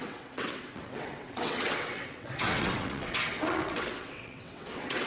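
Several irregular thuds and knocks ring out around the squash court, each with a short echo off the walls.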